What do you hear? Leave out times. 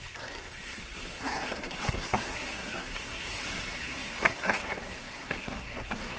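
Downhill mountain bike descending a wet dirt trail: steady tyre rolling noise with rattles, clicks and knocks from the chain and suspension, and wind on the microphone.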